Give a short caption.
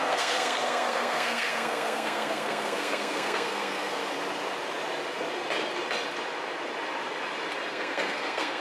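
TGV Réseau high-speed trainset passing slowly at close range.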